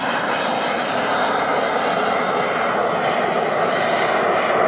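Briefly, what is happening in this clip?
Eurofighter Typhoon's twin Eurojet EJ200 turbofan engines.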